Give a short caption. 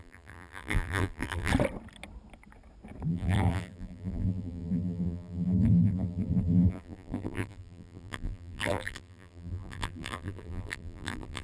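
Water sloshing and splashing around a kitesurfer standing in shallow water, with a low wind rumble on the action camera's microphone.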